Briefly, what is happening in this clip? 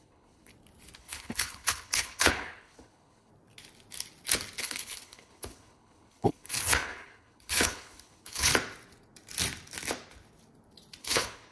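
Kitchen knife cutting a carrot on a cutting board.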